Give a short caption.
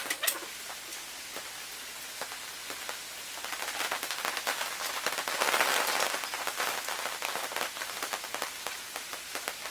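Rain pattering on a tent canopy: a steady hiss dotted with sharp individual drop ticks.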